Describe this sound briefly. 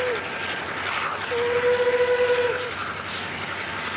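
Horn of a railroad rotary snowplow train sounding three blasts.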